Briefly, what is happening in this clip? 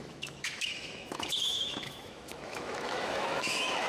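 Tennis rally on a hard court: sharp ball strikes off rackets and shoe squeaks over a hushed stadium.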